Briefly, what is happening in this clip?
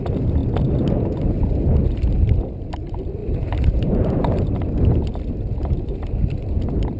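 Mountain bike rolling over a dirt trail: uneven tyre rumble with rattles and knocks from the bike and its camera boom mount.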